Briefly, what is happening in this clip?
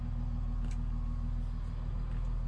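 Rollback tow truck's engine running steadily on the move, heard from inside the cab along with road noise.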